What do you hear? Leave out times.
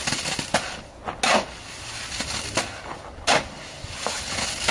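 Steel shovel scraping into and scooping wet sand-and-cement mortar on bare ground, about a dozen separate scrapes and thuds at irregular spacing as the mortar is mixed and lifted by hand.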